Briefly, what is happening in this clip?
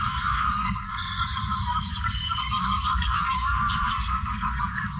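A mixed chorus of birds calling and singing over a steady low rumble.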